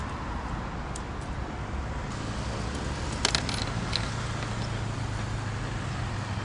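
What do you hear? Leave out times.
Scattered small metallic clicks and clinks as hands and tools work on a satellite dish's motor housing, over a steady low traffic rumble.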